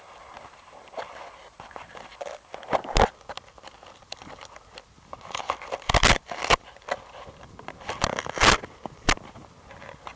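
Handling noise on a small onboard camera's microphone: irregular knocks, clicks and rubbing as fingers grip and move the camera, over a steady hiss. The loudest knocks come in clusters about a third of the way in, past halfway, and near the end.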